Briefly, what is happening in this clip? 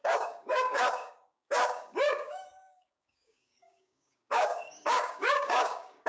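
Dogs barking and yipping in quick runs.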